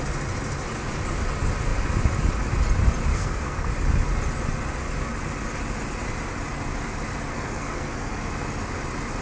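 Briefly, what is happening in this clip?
Diesel coach bus moving off at close range.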